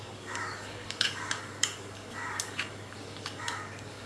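Crows cawing several times in the background, about once a second, with a scatter of sharp light clicks and taps from glassware as ginger-garlic paste is tipped onto raw chicken.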